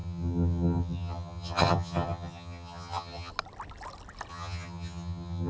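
Water lapping and splashing against a kayak hull in small irregular slaps, with wind rumbling on the microphone at the start and rising again near the end.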